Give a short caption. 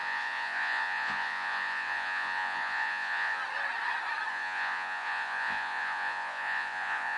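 A large flock of snow geese calling in flight: a dense, unbroken din of many overlapping calls.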